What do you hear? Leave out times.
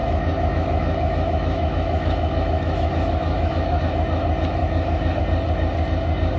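Diesel-electric locomotive's engine idling steadily with a low, even throb.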